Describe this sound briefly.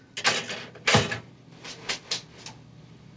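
Pop-up toaster being loaded.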